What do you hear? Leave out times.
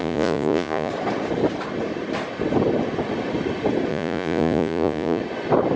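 Passenger express train running, heard from an open coach doorway: steady wheel-on-rail rumble and clickety-clack.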